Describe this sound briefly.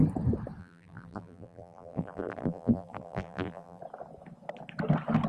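Water gurgling and slapping against a boat's hull, with irregular knocks.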